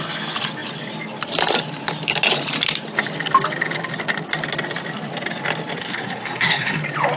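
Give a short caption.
Sheet-metal parts of a desktop computer power supply being handled and taken apart: its cover lifted off and the board pulled out, with scattered metallic clinks, rattles and light knocks.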